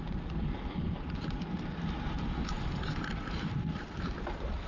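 Wind rumbling on the microphone during a bicycle ride on a paved street, with road noise under it and a few light clicks and rattles, the sharpest about three seconds in.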